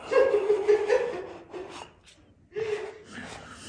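A woman's voice making a drawn-out laughing, gasping sound without words, then a shorter second one near the end.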